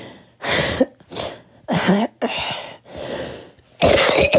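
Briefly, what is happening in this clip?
A person coughing.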